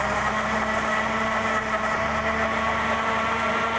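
Vicenza electric blender running at a steady speed, grinding garlic, shallots, ginger and ground spices with a little water into a wet spice paste.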